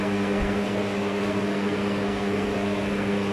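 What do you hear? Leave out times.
Pedestal electric fan running: a steady motor hum with an even airy hiss.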